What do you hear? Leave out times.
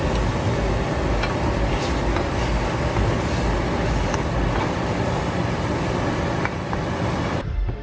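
Diced chicken and eggs sizzling steadily in a frying pan, with scattered small crackles.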